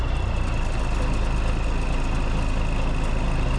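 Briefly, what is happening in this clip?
Heavy-haulage lorry's diesel engine running steadily, heard close up from its low-loader trailer.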